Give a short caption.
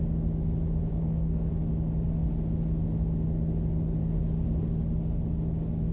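Plymouth Scamp cruising at steady highway speed, heard from inside the cabin: a loud, even drone of engine and road noise with a strong constant hum that does not change in pitch.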